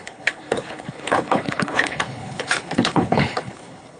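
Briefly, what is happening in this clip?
Irregular clicks and plastic clatter as a multimeter and its test leads with alligator clips are handled and set up.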